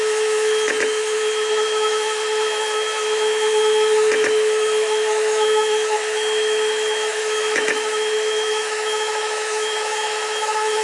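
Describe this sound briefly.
Electric random orbital sander running at a steady whine while sanding a car's painted bodywork.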